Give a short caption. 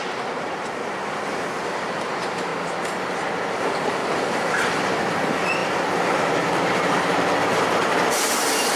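A light-engine consist of Canadian Pacific diesel locomotives, a GE AC4400CW leading, rolls slowly past at close range, its engines and wheels on the rail growing steadily louder.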